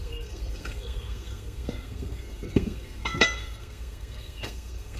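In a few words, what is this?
ladder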